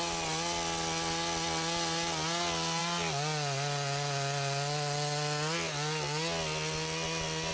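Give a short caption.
Stihl MS 382 two-stroke chainsaw revving up and running at full throttle as it cuts into the trunk of a sengon tree.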